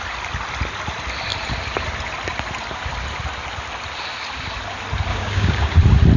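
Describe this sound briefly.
Steady trickling of water around the swimming pool.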